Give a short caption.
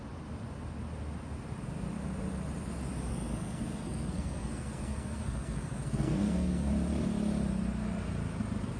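Street traffic.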